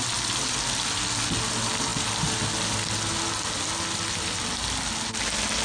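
Sliced onions, tomato, coriander and green chillies sizzling in hot oil in a nonstick frying pan, a steady hiss, with a few light taps and scrapes from a wooden spoon stirring them.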